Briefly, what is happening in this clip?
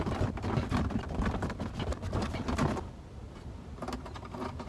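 Small plastic clicks and rattles as a BMW E36 instrument cluster is worked out of the dash and its wiring plugs are unclipped.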